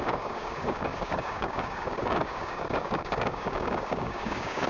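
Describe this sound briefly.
Wind buffeting the microphone at the window of a moving train, in loud irregular gusts over the train's steady running noise.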